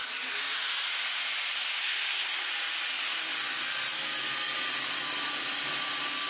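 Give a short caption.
Clicks of a screw being set in a steel vise.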